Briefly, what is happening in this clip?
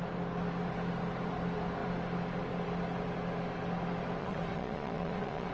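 Chicken drumsticks frying gently in an electric deep fryer's oil, a steady hiss of small bubbles, over a steady low hum.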